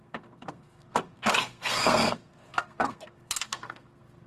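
A cordless drill-driver runs in three short spins, its whine rising and falling, as it backs out the screws that hold the carburetor to the mower's fuel tank. A few light clicks of screws and tool follow.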